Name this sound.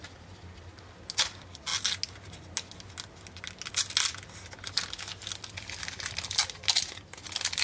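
paper wrapper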